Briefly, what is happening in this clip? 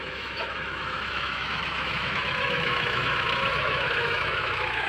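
Massey Ferguson 385 tractor's four-cylinder diesel engine running under load while pulling a tine cultivator through the soil.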